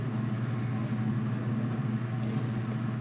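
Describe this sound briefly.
A steady low hum runs through, with faint rustling and a few light ticks as ribbon and foil deco mesh are handled while a ribbon pinwheel is tied onto a wreath.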